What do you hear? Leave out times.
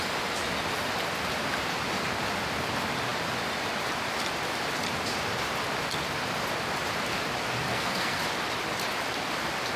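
Steady rain falling, an even unbroken hiss, with a few faint sharp clicks scattered through it.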